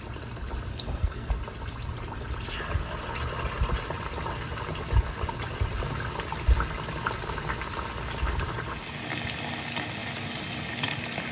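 Pieces of marinated chicken karaage deep-frying in hot oil in a pot: a steady sizzle and bubbling with scattered crackles. The sizzle turns brighter and denser about eight and a half seconds in.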